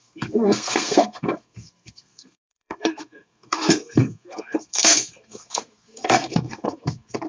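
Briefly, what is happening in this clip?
A National Treasures basketball card box being opened and handled on a table: irregular scraping, rubbing and tapping of cardboard.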